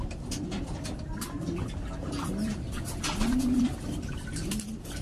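Racing pigeons cooing, a low rising-and-falling coo about once a second. Sharp splashes of water come as a pigeon is bathed by hand in a steel basin.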